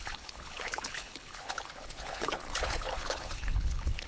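Small splashes and trickling in shallow muddy water as hands grope for fish, with scattered clicks and a stronger low rumble near the end.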